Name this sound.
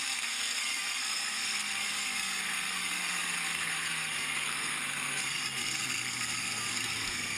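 motorcycle engine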